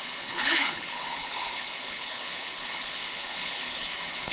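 Small stepper motors of a homemade mini CNC laser engraver running over a steady hiss. Just under a second in there is a brief whir that rises and then falls in pitch as an axis moves quickly, and there is a single click near the end.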